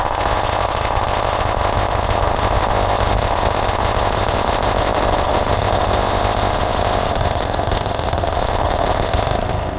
Hálsasveitarvegur, Iceland - Cold wind through garage door
Cold wind through garage door.
5 June 2019, 15:00